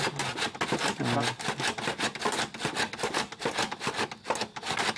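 Hand saw cutting through a bamboo pole in quick, short back-and-forth strokes, several a second, the blade rasping against the hard bamboo.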